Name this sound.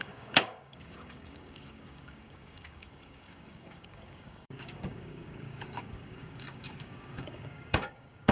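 charcoal, cleaver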